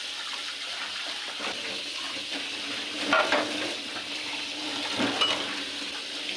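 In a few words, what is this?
dishwashing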